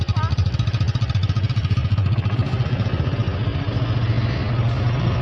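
Small motorcycle engine running steadily under way, with a fast, even pulsing.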